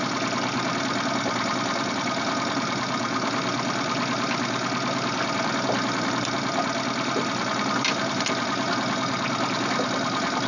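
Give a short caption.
A steady low hum like a small motor running, with a few short, sharp clicks now and then.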